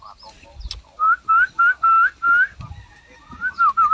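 A person whistling: five short notes that each rise in pitch, then a wavering phrase near the end.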